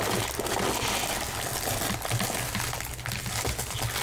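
Plastic wrap on a takeout broth container crinkling and crackling as fingers pick at it and peel it open, close to the microphone, in scattered small clicks and crackles.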